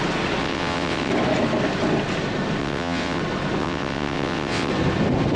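Ford Bronco driving slowly along a dirt off-road trail: engine and tyres running under wind noise on the vehicle-mounted microphone, with a few faint knocks, getting louder near the end.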